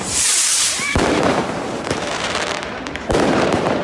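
Street fireworks and firecrackers going off: a loud hissing burst in the first second, a sharp bang about a second in, and a louder bang with an echo a little after three seconds in, amid scattered fainter pops.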